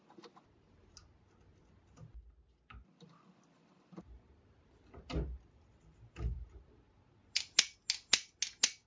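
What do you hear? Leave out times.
A screwdriver and small metal parts clicking, tapping and scraping in a metal tool housing as screws are undone and a trigger switch is worked loose, in scattered irregular knocks.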